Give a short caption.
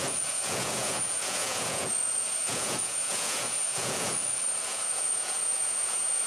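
Homemade turbocharger jet engine running.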